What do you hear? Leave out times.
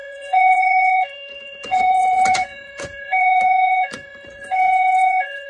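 Fire alarm sounder going into alarm after a manual pull station is pulled, sounding a hi-lo pattern.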